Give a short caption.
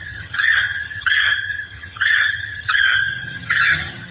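Long-tailed macaque calling to its troop: about twenty short, sharp calls.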